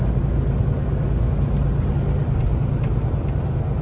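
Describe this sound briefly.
Kenworth T680 semi truck cruising at highway speed, heard from inside the cab: a steady low drone of engine and tyre-on-road noise.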